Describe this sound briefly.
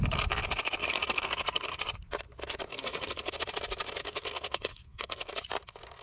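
Metal hand tools and parts clinking and scraping.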